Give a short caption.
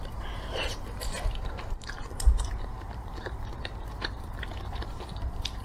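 Close-up eating sounds: crunchy bites and chewing of pickled cucumber, with wet clicks and smacks throughout.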